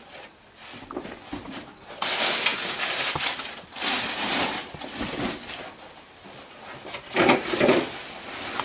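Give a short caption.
Irregular rustling, scraping and knocking of caving gear being handled: plastic packets crinkling and a tackle bag being shifted.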